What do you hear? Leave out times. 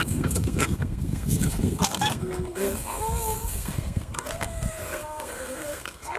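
A long modelling balloon being blown up by mouth.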